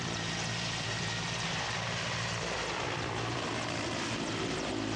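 Mil Mi-17 helicopter taking off, its twin turboshaft engines and five-blade main rotor running at take-off power. The sound is loud and steady, a low rotor hum under a dense turbine rush.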